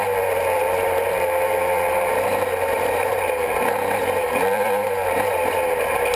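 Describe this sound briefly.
Honda CR125 single-cylinder two-stroke dirt bike engine under way, its pitch rising and falling constantly as the throttle is worked.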